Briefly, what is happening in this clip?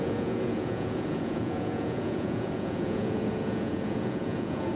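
Steady, loud vehicle noise in motion, a constant rumble with faint tones that shift now and then.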